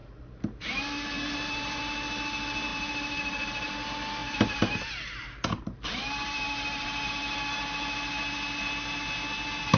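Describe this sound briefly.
Small cordless electric screwdriver backing out screws.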